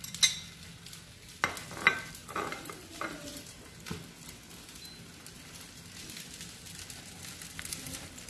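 Chopped green onion and tomato sizzling steadily in a little ghee in a frying pan, with a few sharp clinks and knocks in the first four seconds.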